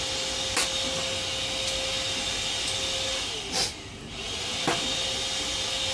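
A small electric motor running with a steady whine and hiss. It winds down a little past three seconds in and starts up again about a second later. Two sharp clicks, about a second in and just before five seconds.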